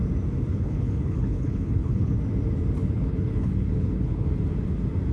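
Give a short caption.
Steady engine and rushing-air noise inside a Boeing 737's cabin, heard from a window seat beside the wing-mounted turbofan, with a steady low hum, as the jet descends on approach to landing.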